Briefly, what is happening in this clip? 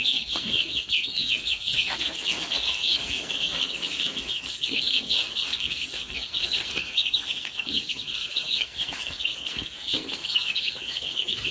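A flock of baby chicks peeping continuously, many high, short cheeps overlapping into a constant chorus.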